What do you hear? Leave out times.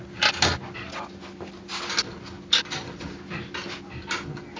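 Irregular clanks, scrapes and shuffles of a steel floor jack being rolled under the side of a car and set in place by its long handle, with footsteps on a concrete floor.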